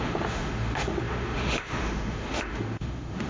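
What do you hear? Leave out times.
Knife chopping carrot on a wooden cutting board.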